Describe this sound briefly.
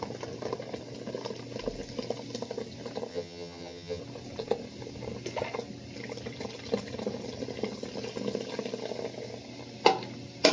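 Canada Dry Cranberry Ginger Ale poured from a can into a stainless steel bowl of ice and soda, fizzing and crackling steadily.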